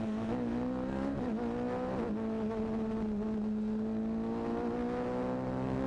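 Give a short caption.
Ligier JS49's Honda four-cylinder racing engine heard from the cockpit.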